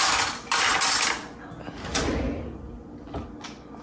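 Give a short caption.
Metal cutlery clattering in a few loud, rattling bursts as a spoon is grabbed.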